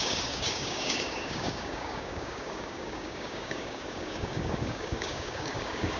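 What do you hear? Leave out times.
Steady outdoor background noise with low wind rumble on the microphone and a few soft handling bumps.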